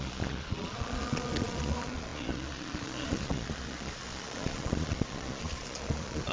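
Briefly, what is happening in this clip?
Wind buffeting the microphone over the steady wash of strong surf breaking on a sandy beach.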